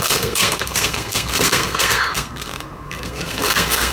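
Gift wrapping paper crinkling and rustling in quick crackles as a present is unwrapped by hand, with a lull of about a second near the middle.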